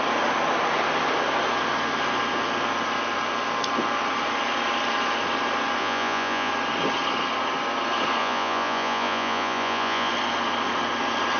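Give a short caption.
NJ Transit GP40PH-2B diesel locomotive's EMD 16-645 engine running while the train stands still, a steady mechanical drone with several held high tones.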